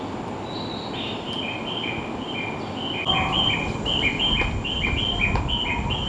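A high two-note chirp, a higher note then a lower one, repeated steadily about three times a second. Partway through, the low rumble of a train at the platform rises beneath it.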